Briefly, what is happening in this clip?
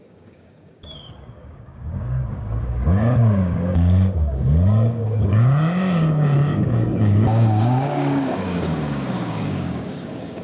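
Mahindra 4x4 jeep engines revving hard under load as they climb steep muddy slopes, the pitch swinging up and down again and again across several short cut clips.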